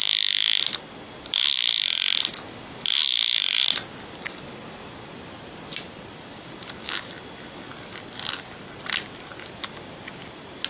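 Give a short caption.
A 1964 K.P. Morritt Monarch fixed-spool spinning reel worked by hand.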